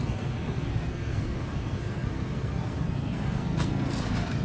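Steady low rumble of road traffic, with a few light clicks near the end.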